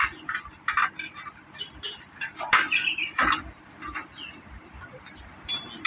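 Metal clinks and taps of hand work on a scooter's rear brake and exhaust fittings: a handful of sharp, separate clicks, the loudest about two and a half seconds in and two more close together near the end.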